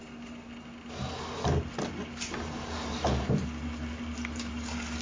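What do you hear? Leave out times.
Handling sounds: several sharp knocks and clicks over a scratchy hiss as a roll of tape and a glass tank are worked with by hand, with a low steady hum underneath.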